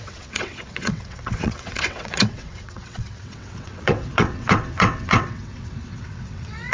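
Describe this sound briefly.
Hammer driving wooden shims tight between a concrete block pier and the steel frame of a mobile home.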